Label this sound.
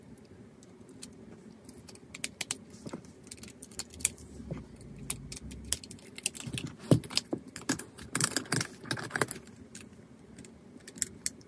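plastic parts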